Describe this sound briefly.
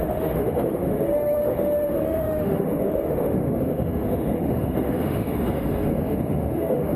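Loud wind rushing over a pole-mounted action camera's microphone in paraglider flight.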